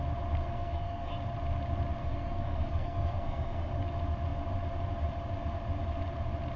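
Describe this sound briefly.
Lancia Delta HF Turbo heard from inside the cabin while cruising at a steady speed.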